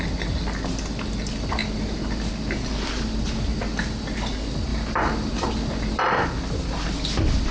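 Utensils clicking and tapping against a dish while eating, with three louder clatters about four and a half, five and a half and seven seconds in, the middle one the loudest.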